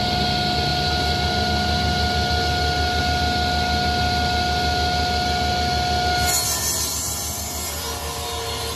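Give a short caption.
Table saw running with a steady whine.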